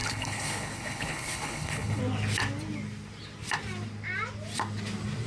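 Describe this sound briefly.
Cleaver chopping a cucumber on a wooden chopping block.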